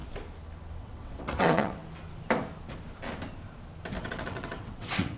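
Footsteps on a wooden floor, about one step a second, with a brief rattle about four seconds in.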